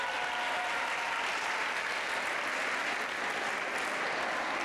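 Audience applauding, steady hand-clapping throughout.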